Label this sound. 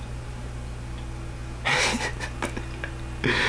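laugh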